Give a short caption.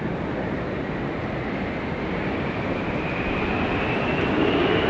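Boeing 747-8F freighter on final approach: a steady rush from its four GEnx turbofan engines with a high whine.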